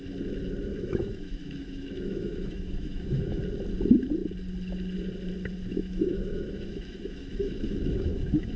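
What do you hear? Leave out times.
Underwater sound of a boat motor carried through the water: a steady low hum made of several held pitches, with crackling and occasional sharp clicks.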